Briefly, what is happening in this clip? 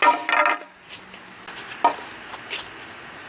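A 2x4 board thrown end-first into a corrugated aluminum storm panel.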